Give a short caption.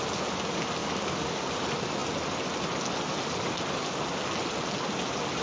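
Heavy rain falling steadily, an even hiss of drops with no let-up.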